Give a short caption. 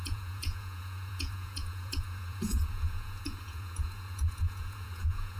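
Irregular soft low thumps with faint clicks from a stylus tapping and writing on a drawing tablet, carried into the microphone, over a steady low electrical hum.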